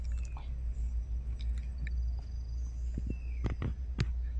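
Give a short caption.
Forest ambience.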